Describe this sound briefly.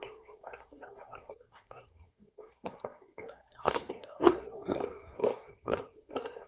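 Close-miked mouth chewing: wet smacks and irregular sharp clicks of lips and tongue working a mouthful of soft food.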